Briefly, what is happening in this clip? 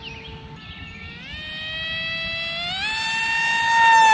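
Electric motor and propeller of a Mini AR Wing RC flying wing whining through a high-speed pass. The pitch climbs in two steps as the throttle opens.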